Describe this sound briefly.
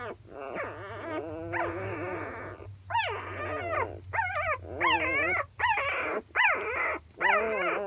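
A litter of six-day-old puppies whimpering and squealing.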